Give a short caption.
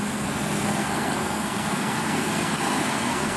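Claas Lexion 7500 TerraTrac combine harvester threshing soybeans: its diesel engine and threshing machinery running steadily under load, with a steady low hum and a faint high whine that wavers slightly in pitch.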